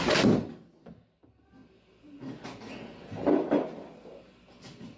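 Golf iron swung down and striking a ball off an artificial-turf hitting mat, a sharp loud hit about half a second in. Softer knocks follow a few seconds later, then a brief sharp click near the end.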